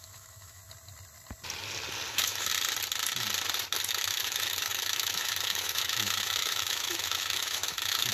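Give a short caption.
Two battery-powered toy train engines running head-to-head on plastic track, their motors and gears whirring and rattling as they push against each other.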